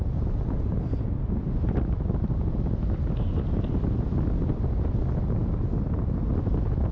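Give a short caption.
Wind buffeting the microphone: a loud, steady rushing that is heaviest in the low end.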